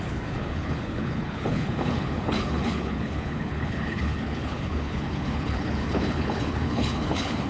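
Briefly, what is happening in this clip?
Loaded double-stack container well cars of a long freight train rolling past: a steady low rumble of steel wheels on rail, with scattered knocks over the rail joints and a faint high wheel squeal now and then.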